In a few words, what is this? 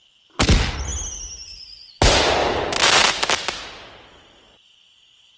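fireworks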